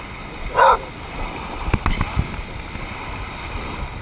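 Small waves lapping and washing on a sandy bay shore, a steady wash of water noise. Two short, loud calls come right at the start, under a second apart, and a sharp knock sounds about two seconds in.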